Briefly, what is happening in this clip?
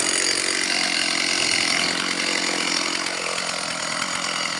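Stihl 064 two-stroke chainsaw running, mostly at idle.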